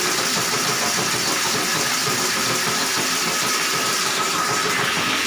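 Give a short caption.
Electric drain-cleaning machine running steadily with a high whine, its motor spinning the spiral steel cable down a clogged drain to clear the blockage.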